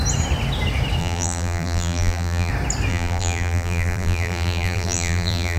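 Small birds singing in the trees: a run of quick, high chirps that sweep downward, repeated many times, over a low steady outdoor background noise.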